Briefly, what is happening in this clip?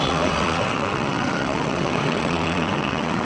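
Street traffic noise with faint voices.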